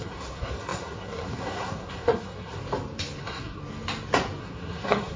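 A utensil scraping and knocking against the inner bowl of a Crockpot Express multicooker while mince is stirred as it browns on the sauté setting. Irregular scrapes and clicks, with the sharpest knock about four seconds in.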